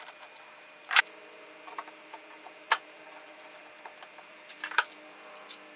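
Steel bar clamps being set onto a wooden glue-up and tightened: a scattering of small clicks and clacks as the jaws and bars are handled, the three loudest spaced about two seconds apart, over a faint steady hum.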